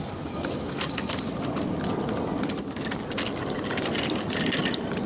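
A high, short squeak repeating about every second and a half, in step with the turning wheel of a toddler's small bike rolling slowly over brick paving, with a low rolling rumble beneath.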